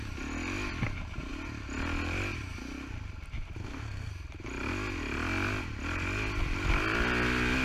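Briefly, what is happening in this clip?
Suzuki DR-Z400E dirt bike's single-cylinder four-stroke engine, heard close up as it is ridden over rough trail, revving up and dropping back again and again with the throttle.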